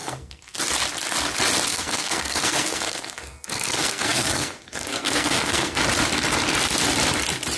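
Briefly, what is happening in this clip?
Clear plastic bag crinkling and rustling as a pistol wrapped in it is handled and pulled out.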